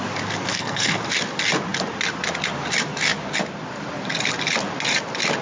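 Handheld Magic Fish Scaler scraping the scales off a scup in short, quick strokes, about three a second, with a brief pause near the middle.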